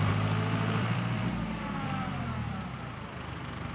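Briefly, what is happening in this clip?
Old Case construction tractor's engine working as it pushes into heavy brush, its pitch dropping and climbing back up several times as the load comes on and off.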